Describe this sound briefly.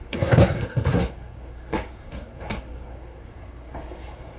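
Handling knocks and clicks as plastic tubing and hive parts are moved and set down.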